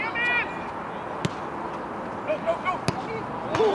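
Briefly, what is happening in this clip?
Scattered shouts from football players calling to each other on an open pitch, over a steady outdoor background hiss.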